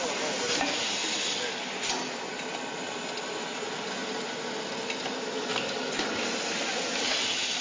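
Tauler Printlam CTIS 75 automatic roll laminator running as sheets feed through: a steady mechanical noise with a few sharp clicks and short spells of louder hiss.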